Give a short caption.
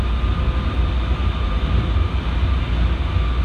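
Osaka Monorail straddle-beam train running at steady speed, heard from inside the front of the car: a low, even rumble of its rubber tyres on the concrete guideway beam, with a steady whine from the traction motors over it.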